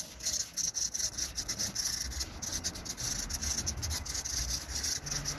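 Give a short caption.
Felt-tip marker writing on paper.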